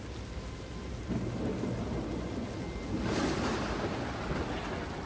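Tornado winds and driving rain beating against a vehicle. The noise swells about a second in, then a stronger, hissing gust hits near the middle and eases off toward the end.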